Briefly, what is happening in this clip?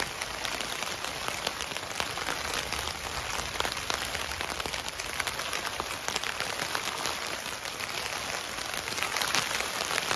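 Rain falling on a tent, heard from inside.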